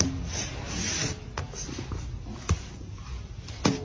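A cat's fur rubbing against the phone right at the microphone: a scratchy rustling with a few sharp clicks scattered through it.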